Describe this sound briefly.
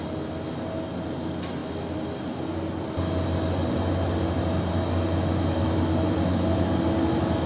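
Self-propelled feed mixer wagon running as it drives along the feed alley and unloads mixed feed from its side discharge, a steady machine hum that grows louder as it comes closer.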